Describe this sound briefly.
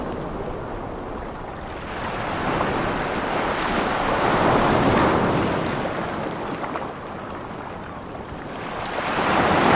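Ocean surf.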